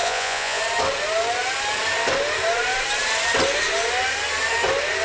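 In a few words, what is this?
toy motor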